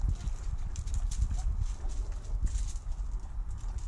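Heavy low rumble of wind buffeting the microphone, with irregular crunching on gravel.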